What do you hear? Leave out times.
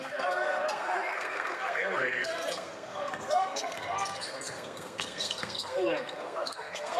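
Live gym sound of a basketball game: a basketball bouncing on the hardwood court amid a crowd of voices, which echo in the large hall.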